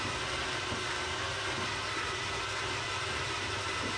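Electric dough mixer (a mixmaster) running steadily, a constant motor rumble and whir as it blends flour into potato for lefse dough.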